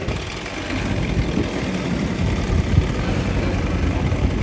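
Street go-kart engine running with a low, uneven rumble that grows a little louder about a second in.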